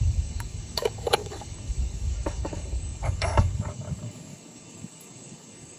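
Scattered clicks and light knocks of handling: a small glass jar and a fire steel being set down on a weathered wooden bench, a few sharp taps in the first four seconds. A low rumble underneath drops away about four seconds in.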